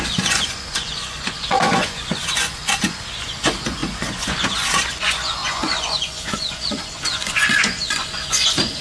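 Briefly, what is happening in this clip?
Chickens clucking.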